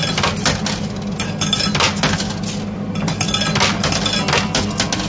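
Quarters clinking in a coin pusher machine: a quick, irregular run of metallic clicks as coins drop and knock together, over a steady low hum.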